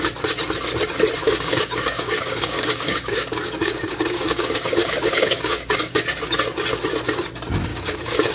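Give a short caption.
Whisk beating a tomato-paste and olive-oil sauce in a plastic mixing bowl: rapid, steady clicking and scraping.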